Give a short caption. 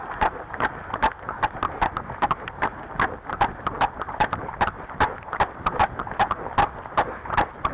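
Hooves of two horses, a Friesian and an Arabian, walking on a tarmac lane.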